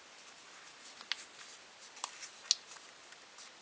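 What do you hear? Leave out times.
Folded paper strips of an origami shuriken rustling and crinkling as hands handle, crease and tuck them together, with irregular sharp crisp snaps.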